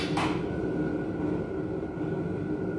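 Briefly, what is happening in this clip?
Scattered light knocks and scrapes of sheet-metal cabinet parts being handled during assembly of a Kobalt steel cabinet.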